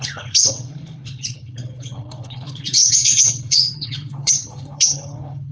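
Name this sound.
parrots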